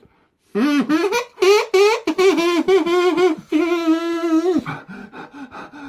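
A drinking-straw oboe, its flattened straw reed blown and its finger holes covered and uncovered, playing a run of short notes that change pitch, with one longer held note about three and a half seconds in. Near the end it drops to a fainter, rougher buzz.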